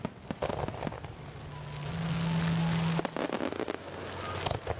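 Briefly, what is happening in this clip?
Aerial firework shells in a finale barrage.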